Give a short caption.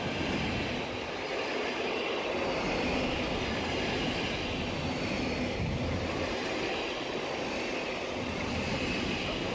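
Container freight train passing close by.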